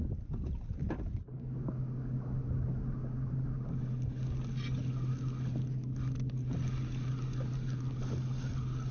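Wind buffeting the microphone for about two seconds, then a boat's outboard motor idling with a steady low hum.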